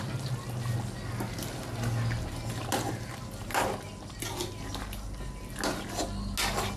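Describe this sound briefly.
Wooden spatula stirring chicken wings in gravy in an iron wok, scraping the pan with several sharp clacks against its side. A steady low hum runs underneath.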